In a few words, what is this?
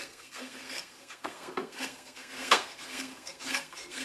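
chisel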